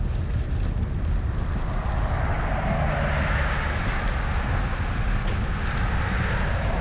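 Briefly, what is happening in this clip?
Wind rumbling on the microphone while moving along the road.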